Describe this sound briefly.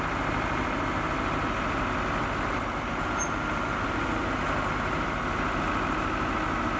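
2006 Elgin Eagle street sweeper truck running, its engine and sweeping gear going steadily.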